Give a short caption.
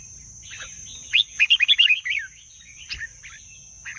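Red-whiskered bulbul singing.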